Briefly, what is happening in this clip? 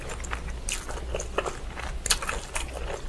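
Close-miked chewing and biting of Vienna sausages: a steady run of wet mouth smacks and short clicks.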